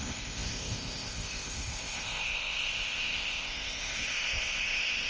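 Compressed air hissing steadily from a gas-station air hose's chuck on a tire valve stem as the tire is inflated. A higher note joins the hiss about two seconds in.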